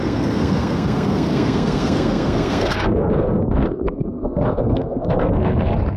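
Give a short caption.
Rushing whitewater and paddle splashes heard from a kayaker's head-mounted camera while running a rapid.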